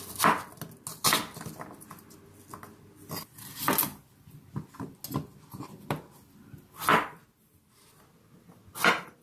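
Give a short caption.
Kitchen knife chopping vegetables (onion, Korean zucchini, green onion) on a wooden cutting board.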